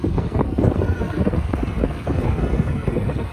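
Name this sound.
wind noise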